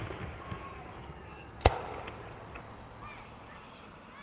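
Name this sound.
fireworks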